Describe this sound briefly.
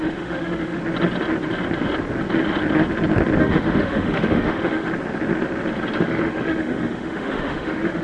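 Citroën C2 VTS rally car's 1.6-litre four-cylinder engine heard from inside the cabin.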